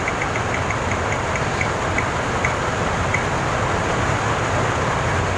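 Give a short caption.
Spin-the-wheel phone app ticking as its wheel spins.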